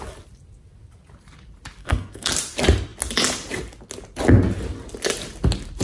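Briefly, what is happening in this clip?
Glossy slime being squeezed, pressed and stretched by hand, giving bursts of sticky clicks and pops with short pauses between them.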